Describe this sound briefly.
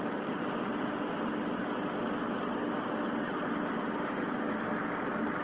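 Diesel railcar engine idling steadily while the train stands at the station, an even, unchanging hum.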